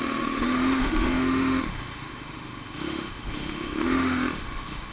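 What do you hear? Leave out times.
Off-road dirt bike engine ridden hard along a rough trail, revving up and falling back again and again as the rider works the throttle.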